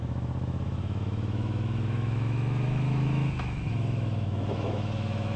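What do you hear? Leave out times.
Moto Guzzi V7 850's air-cooled transverse V-twin running through Mistral Shorts slip-on exhausts under way. Its note rises and falls with the throttle and breaks off briefly a few times.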